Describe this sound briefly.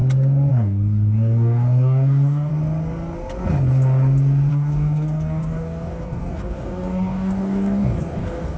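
BMW 340i's turbocharged B58 inline-six, fitted with a big single Garrett turbo, pulling hard through the gears, heard from inside the cabin.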